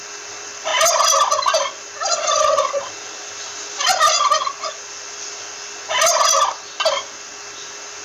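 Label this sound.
turkey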